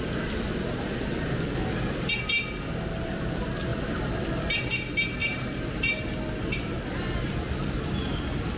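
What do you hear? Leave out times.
Steady din of heavy rain and street traffic on a flooded road, with a small vehicle horn giving short beeps.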